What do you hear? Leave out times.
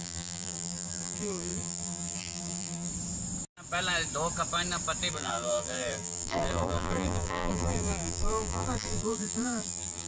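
Steady, high-pitched chorus of insects from the surrounding woods, with a few sharp knocks and a burst of handling noise as things are set down and moved about.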